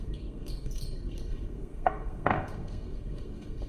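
Small metal bracket parts and screws handled and clinking together as the screws are taken out, with light scattered ticks and two sharp clinks about two seconds in, half a second apart.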